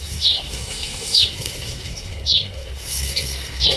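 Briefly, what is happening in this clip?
Small birds chirping over and over.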